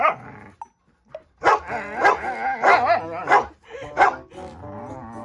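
A dog barking and grumbling in short bursts, with wavering whining yowls between the barks and a brief pause about a second in: a dog voicing its displeasure.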